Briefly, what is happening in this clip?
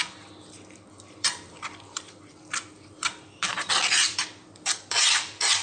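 Metal spoon stirring and scraping a thick paste in a pan, with irregular clinks and scrapes against the pan.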